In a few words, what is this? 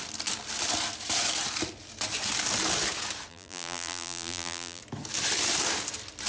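tissue paper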